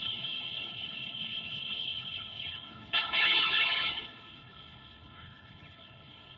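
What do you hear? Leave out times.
Vehicle horns from a nearby road.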